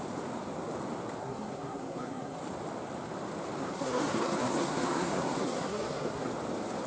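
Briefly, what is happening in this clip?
Sea waves washing in a swell, with wind on the microphone.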